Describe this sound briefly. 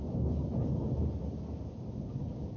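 Rolling thunder.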